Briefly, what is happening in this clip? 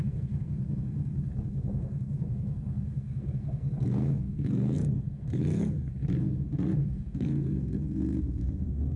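Can-Am Renegade XMR 1000R ATV's V-twin engine running loud and steady under load through boggy ground, heard up close from the handlebars.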